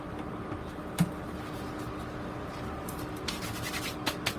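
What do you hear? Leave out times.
Handling noise from hands working at a table.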